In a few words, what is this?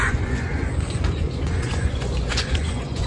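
rooster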